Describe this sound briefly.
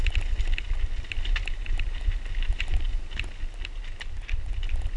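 Mountain bike rolling fast down rocky singletrack: a steady low rumble of wind and jolting on the microphone, with frequent sharp clicks and rattles from the bike and the stones under its tyres.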